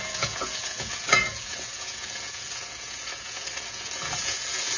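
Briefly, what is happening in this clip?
Oil sizzling in a wok as garlic, green onion and soaked dried shrimp stir-fry.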